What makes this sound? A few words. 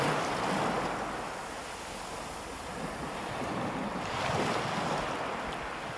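sea waves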